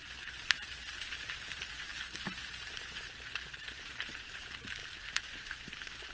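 Underwater coral reef ambience: a faint, dense crackle of snapping shrimp clicks, with two sharper, louder clicks about half a second in and again past the middle.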